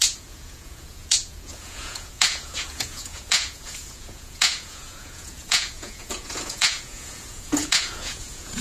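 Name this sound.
fence energizer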